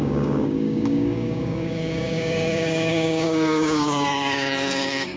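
A motorsport engine revving: its pitch climbs steadily, then drops and falls away near the end.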